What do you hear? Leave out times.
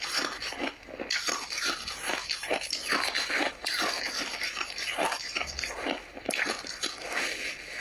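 A person crunching and chewing hard crushed ice and freezer frost, a dense run of rapid crisp crunches that does not let up.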